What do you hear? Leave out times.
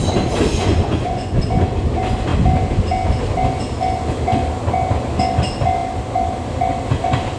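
JNR Class 485 'Irodori' electric train passing close by as it pulls away from the station, its wheels clattering over rail joints and points before it fades into the distance.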